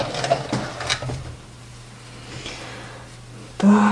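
A few clicks and fabric-handling noises as a freshly sewn knit doll-jacket piece is drawn out from under the presser foot of a stopped household sewing machine, then quiet room sound. A brief louder sound comes near the end.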